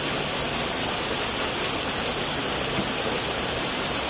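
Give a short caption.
Small garden waterfall: two thin streams of water falling over rock and splashing into a shallow pool, a steady, even hiss of water.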